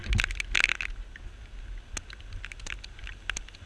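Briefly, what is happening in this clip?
A runner's footsteps on a dirt trail, with the handheld camera rattling and rumbling from being carried at a run.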